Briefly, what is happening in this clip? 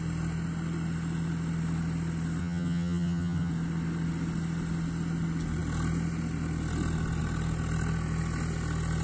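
Swaraj 744 XT tractor's three-cylinder diesel engine running steadily while working a rotavator through the field.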